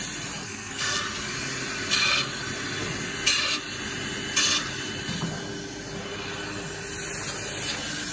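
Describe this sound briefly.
A series of short, sharp hisses of compressed air from the pneumatic clamp cylinders of a CNC panel-processing machine, over a steady machine hum.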